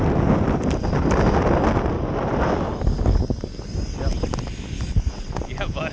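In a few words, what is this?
wind noise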